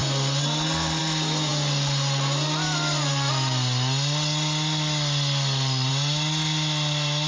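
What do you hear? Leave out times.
Gas-powered concrete cut-off saw cutting into a concrete foundation wall, its engine running at high speed throughout. The engine pitch sags and recovers again and again as the blade is pressed into the cut.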